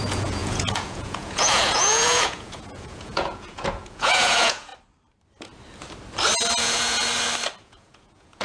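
18V cordless drill driving a rivet-gun adapter to set blind rivets: the motor runs in three short bursts of about a second or less each, with sharp clicks from the tool and rivets in between.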